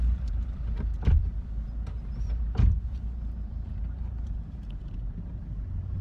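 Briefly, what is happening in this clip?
Car cabin noise while driving.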